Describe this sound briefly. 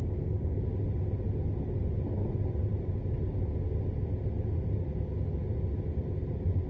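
Steady low rumble of a car driving at low speed, heard from inside the cabin: engine hum and tyre noise on the road, unchanging throughout.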